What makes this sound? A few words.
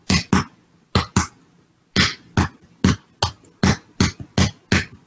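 clicking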